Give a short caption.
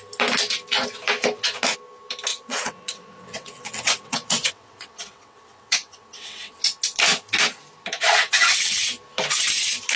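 Irregular clicks, rattles and scrapes of small hard parts being handled, over a faint steady hum.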